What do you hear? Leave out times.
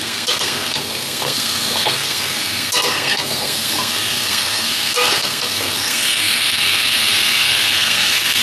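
Mixed vegetables sizzling in mustard oil in a metal kadai while a metal spatula stirs them, scraping and clinking against the pan several times.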